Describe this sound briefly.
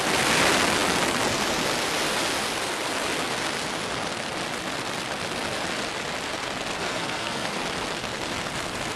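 Steady rushing noise of a Bell 407 helicopter in flight, heard through heavy wind buffeting on a microphone mounted outside the fuselage.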